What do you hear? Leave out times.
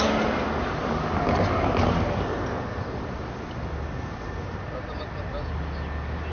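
Traffic heard from inside a slowly moving car: a steady low engine and road rumble.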